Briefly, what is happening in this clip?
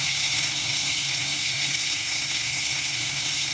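Small electric crane gear motor running steadily, a low hum with the whir of its open gear train.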